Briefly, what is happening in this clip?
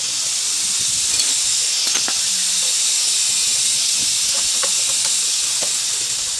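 Hand tools clicking and tapping on a small single-cylinder motorcycle engine during disassembly: about eight short, sharp clicks at uneven intervals, over a steady high hiss.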